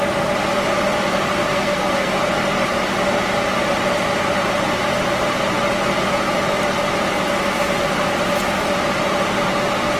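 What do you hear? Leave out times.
Steady mechanical hum with several steady tones, unchanging throughout, from a running motor or fan.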